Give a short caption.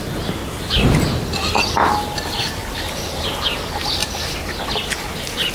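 Scattered light clinks of crockery and cutlery at a table, with a few soft knocks, while small birds chirp.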